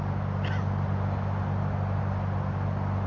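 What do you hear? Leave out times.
Narrowboat's diesel engine running steadily at low revs, an even drone.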